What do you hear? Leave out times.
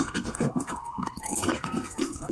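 Old polarizer film being peeled and torn off the glass of an LCD TV panel by hand, crackling as it comes away.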